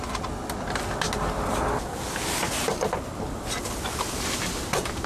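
Handling sounds as a power cable is worked into the AC socket of a 1200 W lithium iron phosphate (LiFePO4) portable power bank: a few sharp clicks and knocks, the last about five seconds in, over a steady hiss.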